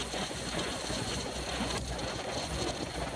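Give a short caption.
Wind rushing over a bicycle-mounted camera's microphone, mixed with the rattle of the bike's chain and drivetrain and tyres on asphalt, riding fast in a pack of road bikes.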